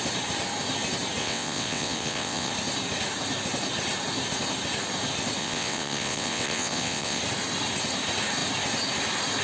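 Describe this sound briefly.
A WAP-7 electric locomotive's horn sounds two short blasts as the train approaches.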